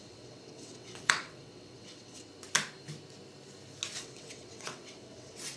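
Sleeved trading cards being handled and laid down on a playmat: a handful of sharp snaps, the loudest a little over a second in and just before three seconds in, with softer ones after.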